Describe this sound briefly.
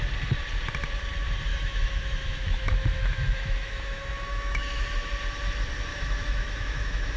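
Electric go-kart's motor whining, its pitch rising and falling with speed through the corners, over a heavy low rumble, with scattered sharp knocks and rattles from the kart.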